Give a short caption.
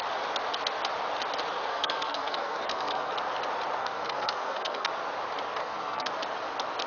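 Garden-railway model freight train rolling past on its track: a steady rumbling whirr of wheels on rail with a rapid, irregular stream of clicks as the cars run over the track and points.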